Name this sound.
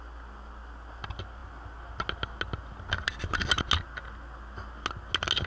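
handling noise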